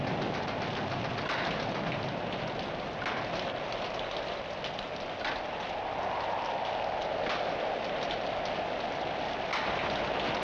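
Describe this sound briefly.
Heavy rainstorm on an old film soundtrack: steady rain.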